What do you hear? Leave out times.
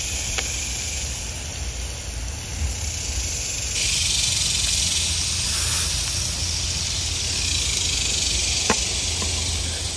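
Skirt steak sizzling on a grill over a wood fire: a steady high hiss with a few sharp pops.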